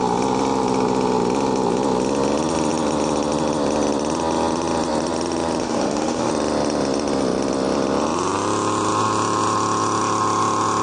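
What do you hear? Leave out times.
Zenoah G26 two-stroke gas engine of an RC helicopter being started: a few short bursts as it is cranked.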